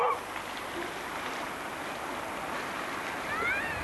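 A dog barks twice in quick succession at the very start, then steady outdoor noise of sea and wind carries on, with a faint rising squeal near the end.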